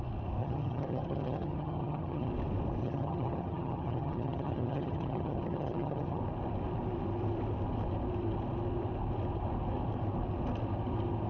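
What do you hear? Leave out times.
Steady rush of wind and road noise on a handlebar-mounted camera's microphone on a moving road bike, mixed with the running of cars in traffic alongside.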